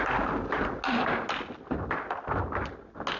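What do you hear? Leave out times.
Table tennis ball clicking sharply as it bounces on the table and is struck by the bats, a string of short, irregular ticks in a large hall.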